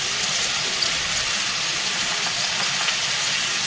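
Potato pieces frying in hot oil in a kadhai: a steady, even sizzle.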